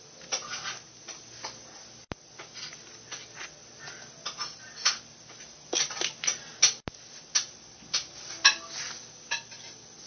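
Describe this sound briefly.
Kinetic sand being squashed and pressed by hand on a crinkly plastic sheet.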